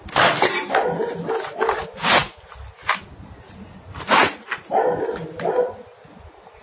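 Cardboard toy gun snapping as it fires a steel ball, followed by a second or so of clattering. Then come sharp clicks and a rattling, scraping stretch as the gun is cocked and reloaded.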